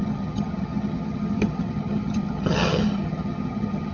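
Someone chewing a mouthful of fresh blueberries with the mouth closed: faint clicks and one short hiss about three seconds in, over a steady low hum.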